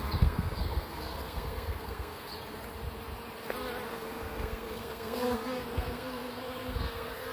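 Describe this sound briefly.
Insects buzzing as they forage at a flowering bottlebrush (Callistemon) shrub: a faint steady hum that grows and fades as they fly about.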